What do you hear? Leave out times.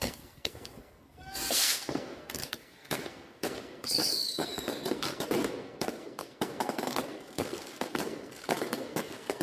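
Fireworks and firecrackers going off in a dense, continuous string of sharp cracks and bangs.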